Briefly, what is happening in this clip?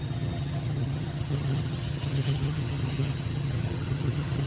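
SU42 diesel-electric locomotive running with a steady low drone as it hauls passenger coaches past and away, with the noise of the coaches rolling on the rails.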